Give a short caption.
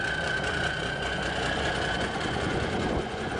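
1986 Freightliner's Cummins diesel engine idling with a steady clatter.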